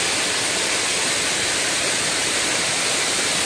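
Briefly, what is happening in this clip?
Fast-flowing mountain stream rushing steadily over rocks and rapids.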